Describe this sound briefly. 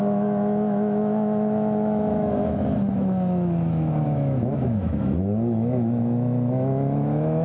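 Kawasaki ZX-25R's 249 cc inline-four engine being ridden through a 3 Tech Racing Evolution aftermarket exhaust. The note holds steady, drops low.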